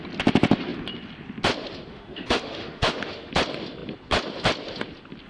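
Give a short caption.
Military carbines firing at close range.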